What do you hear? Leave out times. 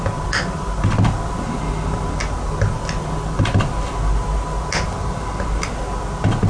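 Small clear acrylic stamp block tapping on an ink pad and pressing down onto paper card: faint, irregular sharp clicks and taps, about fifteen in all.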